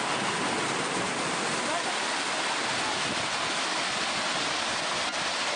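Small waterfall cascades pouring over sandstone ledges into a rock pool: a steady rushing of falling water.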